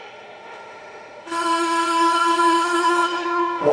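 Ice rink horn sounding one long, loud, steady blast of about two and a half seconds, starting about one and a half seconds in; it marks the end of the game.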